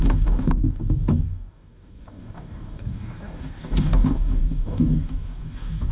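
A large cubera snapper, held on a lip grip beside a plastic kayak, splashes and thrashes at the surface, with sharp knocks against the hull over a low rumble. The rumble and splashing drop away about one and a half seconds in and return strongly about two seconds later.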